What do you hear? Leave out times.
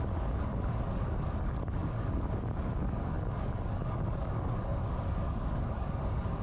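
Steady wind rush over a bike-mounted camera's microphone from a road bike riding at over 30 mph, mixed with tyre noise on the asphalt.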